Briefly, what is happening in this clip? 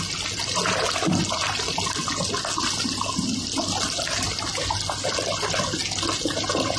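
Creamy chicken and mushroom sauce simmering in a pan: a steady sizzling hiss with many small bubbling pops, and a few sharper pops now and then.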